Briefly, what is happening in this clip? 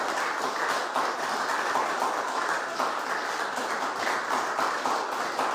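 Audience applauding: many people clapping at once.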